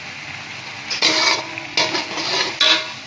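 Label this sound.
spatula and wok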